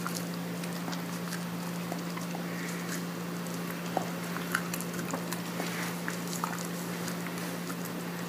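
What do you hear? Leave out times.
A dog gnawing kernels off a corn cob held to its mouth: faint, irregular crunching and clicking bites, over a steady low hum.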